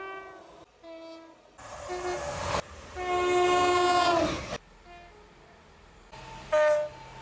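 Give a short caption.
A rapid string of British train warning horns, one after another: two-tone high and low notes, some short toots and some longer blasts, each cutting off sharply, with patches of passing-train rumble between some of them.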